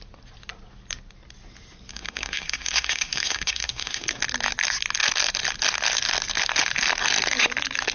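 Foil wrapper of a Topps Chrome trading card pack crinkling and tearing as it is ripped open by hand: a dense run of crackles that starts about one and a half seconds in and stops about a second before the end.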